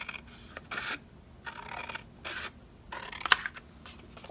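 Scissors cutting through black cardstock in about five short snips, with a sharp click of the blades about three and a half seconds in.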